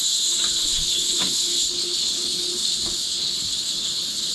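Dense, steady, high-pitched chorus of insects, with a faint low hum beneath it.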